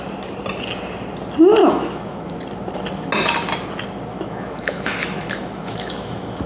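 Close chewing and biting of a fried samosa, with small crackling crunches scattered throughout. About one and a half seconds in comes a brief hummed vocal sound, the loudest moment, and a sharper crunch or breath follows a second and a half later.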